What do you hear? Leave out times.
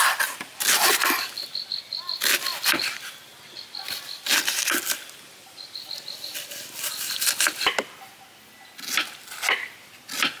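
Knives cutting pineapple and onion on wooden chopping boards: clusters of quick cuts as the pineapple rind is peeled.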